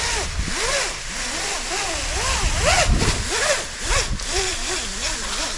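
Wet caving rope running through the bars of a rappel rack during a descent: a steady rasp with short squeaks that rise and fall in pitch, a few each second. The rack bars are heating up enough to steam.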